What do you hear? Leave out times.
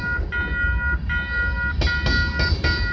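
Freight cars rolling past at a level crossing: continuous rumble with the repeated clack of wheels over rail joints, and a steady high ringing tone held over it throughout.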